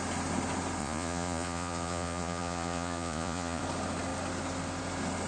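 Tractor's diesel engine running steadily while its rear-mounted, hydraulically driven rotary road broom spins, the bristles sweeping dust and grit off a gravel road.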